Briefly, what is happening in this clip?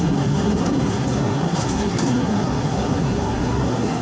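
Car cabin noise from a moving car: a steady engine and road hum, with a few short clicks.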